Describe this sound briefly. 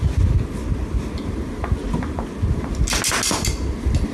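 Two Labradors, a young adult and a puppy, playing with a toy on carpet: low thumps and scuffling.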